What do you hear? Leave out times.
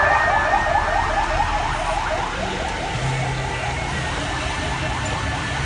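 Street traffic: a steady rumble of road vehicles.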